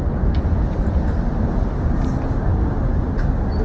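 Steady city street noise, with traffic running, picked up by a body-worn camera's microphone.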